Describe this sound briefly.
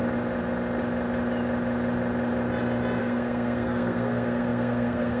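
Large, powerful microwave oven running with a steady electrical hum while it blasts a fluorescent black-light tube.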